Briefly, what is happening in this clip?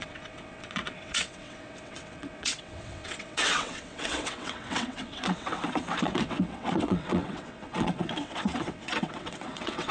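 Nylon cable ties being ratcheted tight, with scattered clicks and knocks of parts and wiring being handled inside the speaker cabinet.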